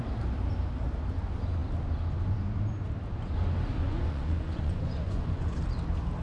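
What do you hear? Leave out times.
Street traffic running steadily along a town-centre road as a continuous low rumble.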